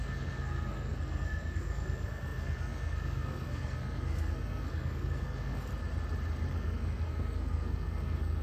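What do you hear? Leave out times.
Diesel locomotives of a loaded freight train working hard upgrade, heard as a distant low rumble that grows slowly louder as the train approaches.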